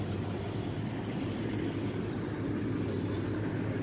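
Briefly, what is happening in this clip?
Heavy diesel engines running steadily while a log loader unloads logs from a log-truck trailer.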